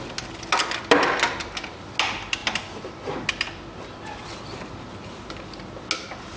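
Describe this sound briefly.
Socket ratchet wrench clicking in several bursts of rapid clicks, with metal tool knocks, as a bolt on the engine front is worked loose, plausibly the timing-belt tensioner pulley bolt.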